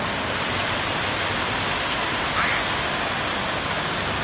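Steady outdoor background hiss, with one brief faint high-pitched squeak a little past halfway.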